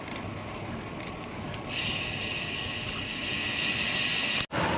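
Wind noise on the microphone and tyre noise from a road bike riding along a concrete street. About two seconds in a brighter hiss joins, and the sound cuts out for an instant near the end.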